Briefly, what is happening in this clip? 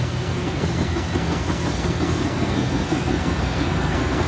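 Metra commuter train of bilevel gallery coaches passing close by.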